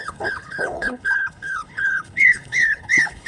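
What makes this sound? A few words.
puppy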